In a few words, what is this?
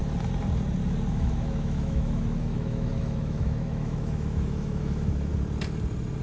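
car exhaust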